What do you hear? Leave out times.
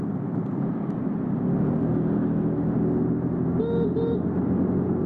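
Petrol scooter engine running under way, with road and wind noise.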